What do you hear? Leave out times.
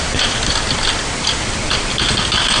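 Typing on a computer keyboard: irregular key clicks.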